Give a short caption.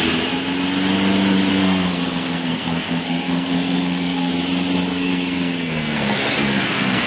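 Off-road jeep engines revving and labouring in deep mud while one jeep tows another out on a strap.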